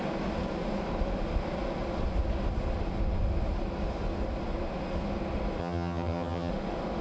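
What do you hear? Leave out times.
Jet aircraft engines running.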